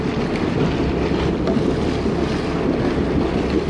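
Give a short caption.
Wind buffeting the microphone over the steady low hum of the boat's engine.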